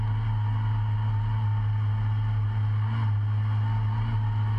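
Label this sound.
kart engine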